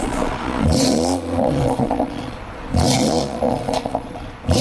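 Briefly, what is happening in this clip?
BMW 320i F30 LCI's two-litre turbo four-cylinder with an aftermarket exhaust, idling.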